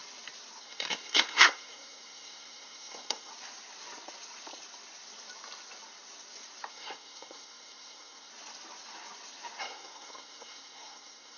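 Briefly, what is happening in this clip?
Kitchen knife chopping celery on a cutting board.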